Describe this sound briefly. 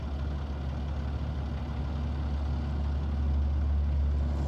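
Heavy truck engine idling steadily.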